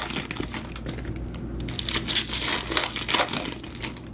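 Foil wrapper of a Topps Chrome baseball card pack being torn open and crinkled by hand, a dense crackling that gets busier past the middle.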